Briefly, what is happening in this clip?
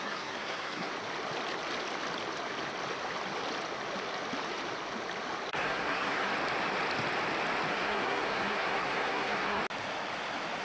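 Shallow river rushing over rocks in rapids, a steady, even noise of running water that jumps in level at several points.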